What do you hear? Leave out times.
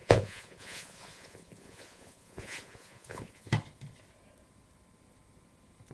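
A hand mixing and kneading soft yeast dough in a plastic bowl: irregular squishing, pressing and scraping, with occasional sharper knocks.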